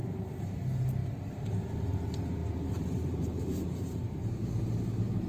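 Steady rumble of a car driving, engine and road noise heard from inside the cabin.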